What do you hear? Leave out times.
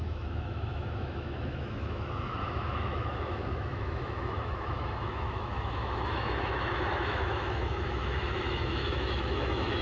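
Ryanair Boeing 737 jetliner on approach and landing, its jet engines' rushing noise and whine growing louder as it comes close.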